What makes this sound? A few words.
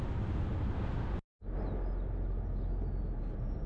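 car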